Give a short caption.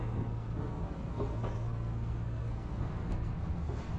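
Enshu Railway electric train heard from inside the cab as it brakes into a station: a steady low hum from the running gear and motors.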